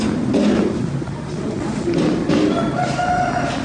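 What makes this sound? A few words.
rooster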